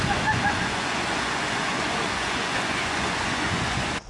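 Steady rush of shallow water flowing over a concrete dam spillway, with faint distant shouting in the first second.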